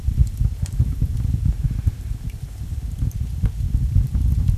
amb - fire mid
stove, fire, flame, crackle, combustion, fireplace, burning, flames, burn